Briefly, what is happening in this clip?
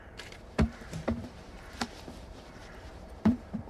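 A small wooden stool kicked over and knocking onto the ground.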